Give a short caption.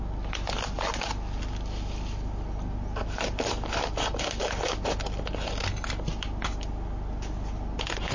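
Plastic candy packaging crinkling and rustling as it is handled: a red candy pouch and a clear plastic bag of small candy pieces.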